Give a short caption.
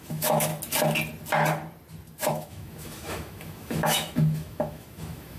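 A kitchen knife slicing tomatoes on a wooden cutting board.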